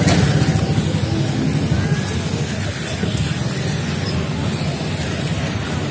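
Street traffic noise: a steady low rumble of vehicle engines with a background haze and a few faint clicks.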